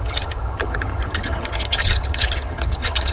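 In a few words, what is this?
screwdriver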